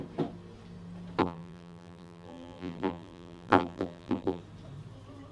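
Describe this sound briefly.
Metal hand tools clinking and knocking as they are taken from a tool rack and handled: a run of irregular sharp clicks and clacks.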